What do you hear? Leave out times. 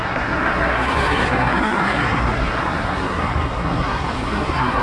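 Street traffic: a steady hum of engines and tyres, with several cars passing that swell and fade.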